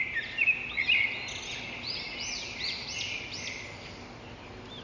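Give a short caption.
Songbirds chirping and singing in repeated bouts of quick, rapidly repeated notes, with brief pauses between bouts.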